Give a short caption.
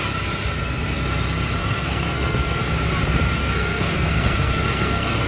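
Off-road buggy driving along a dirt track.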